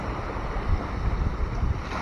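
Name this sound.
sea waves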